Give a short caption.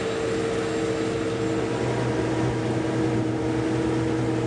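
Claas Lexion 560 Terra-Trac combine harvester running under load while harvesting barley.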